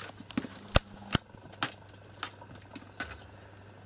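A kitten playing: a scatter of light clicks and taps, two sharper ones about a second in, over a faint steady low hum.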